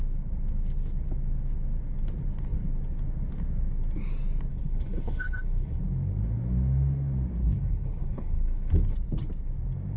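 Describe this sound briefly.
Vehicle engine and tyres on a rough dirt track heard from inside the cab.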